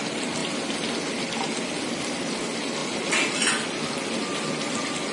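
Steady hiss of stovetop cooking as a steel pot of spiced water heats toward the boil, with a short clatter of utensils about three seconds in.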